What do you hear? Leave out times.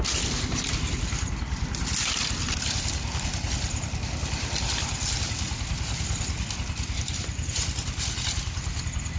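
Dry branches and twigs snapping and rustling as they are broken off and gathered for firewood.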